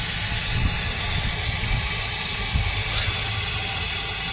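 Steady hiss with a low rumble underneath from the wood-fired boiler of a scale-model Case steam traction engine as it raises steam.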